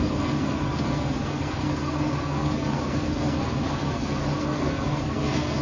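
Steady low mechanical hum of restaurant ventilation, running without change. The sound cuts out for a moment near the end.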